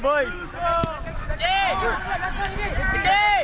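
Several people shouting and calling out across an open sports field, voices overlapping, with a single sharp knock about half a second in.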